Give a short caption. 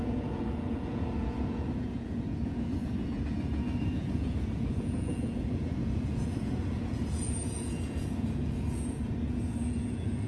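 Double-stack intermodal freight train cars rolling past at speed: a steady rumble and rattle of steel wheels on the rails.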